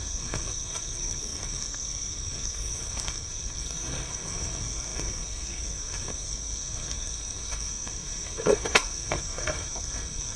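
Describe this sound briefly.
A steady chorus of night insects, a continuous high-pitched trill that grows slightly louder over the stretch. Over it come scattered rustles and clicks of a dome tent being handled.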